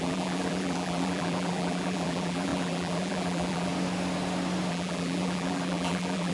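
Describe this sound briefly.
Steady machine hum, like a running fan or air conditioner, with a constant low droning tone under an even whir.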